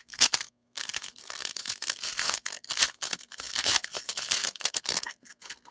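Foil wrapper of a Panini Dominion hockey card pack being crinkled and crumpled by hand as the pack is opened. The crackling is dense through the middle and thins out near the end.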